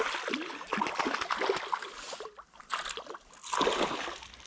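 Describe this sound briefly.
Water splashing and sloshing in irregular bursts as a hooked pike thrashes at the surface while it is played and landed.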